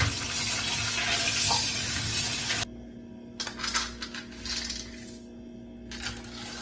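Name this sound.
water tap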